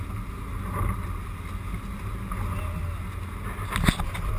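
Fishing boat under way: its engine drones steadily low, with wind and water rushing past a camera mounted on the boat. A few sharp knocks and clicks come about four seconds in.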